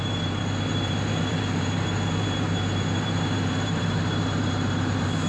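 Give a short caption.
A construction machine running steadily, feeding a thick ribbed hose: an even low hum with a thin high whine above it.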